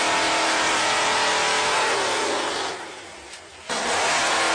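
Car V8 engine driving a homemade chainsaw, running hard as the chain cuts through a log. About three seconds in the engine note falls away and drops, then it comes back suddenly at full revs.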